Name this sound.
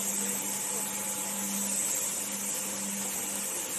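spray gun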